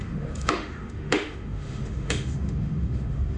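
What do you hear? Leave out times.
Cutlery clinking against a dish while eating.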